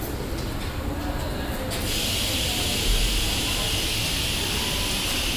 Ehrenfeld, Köln, Deutschland - wohn-bar - passagen exhibtion - pneumatic lamps
At an exhibition room of the wohn-bar during the passagen 2014. The sound of a pneumatic neon light installation.
soundmap nrw - art spaces, topographic field recordings and social ambiences
Cologne, Germany, 18 January 2014